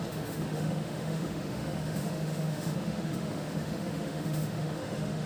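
Chopped tomatoes sizzling in hot oil in a non-stick pan while a wooden spatula stirs them, with a few faint scrapes, over a steady low hum.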